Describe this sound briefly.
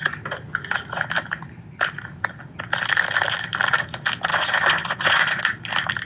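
Foil trading-card pack wrapper crinkling and crackling as it is torn open by hand, after a few light rustles and clicks.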